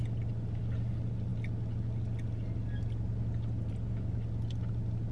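Steady low hum of a car idling, heard from inside the cabin, with a few faint small clicks.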